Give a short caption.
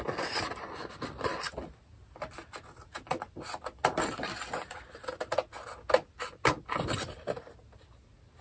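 Scissors cutting through a sheet of paper, with irregular snips, clicks and scratchy rustling. The blades are not cutting cleanly and are mangling the paper's edge.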